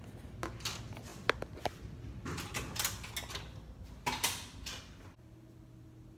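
Handling noise from a phone being carried: irregular rustling, clicks and knocks, some sharp, for about six seconds. Then it cuts suddenly to a quieter steady hum.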